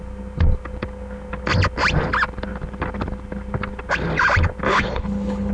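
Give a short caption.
Two light knocks and a few short scratchy rustles from things being handled close to the microphone, over a steady low electrical hum.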